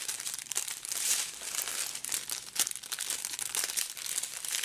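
Thin plastic bags of diamond painting drills crinkling as they are handled and folded: a continuous rustle full of small crackles, with one sharper crackle a little past halfway.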